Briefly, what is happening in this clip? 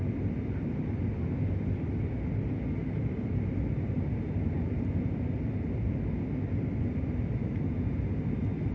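Cabin drone of an ATR 72-600 turboprop in cruise: its Pratt & Whitney PW127 engine and six-bladed propeller give a loud, steady low hum with an even rushing noise over it.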